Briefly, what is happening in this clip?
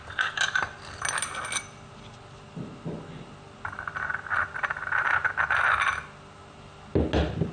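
Small rusty metal parts of an antique Peugeot Frères coffee grinder handled and set down: scattered metal-on-metal clinks and knocks.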